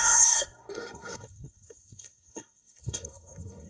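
Free-range desi chickens: the end of a rooster's crow, loud and held, cuts off about half a second in, followed by scattered soft hen clucks. A lower, wavering call starts near the end.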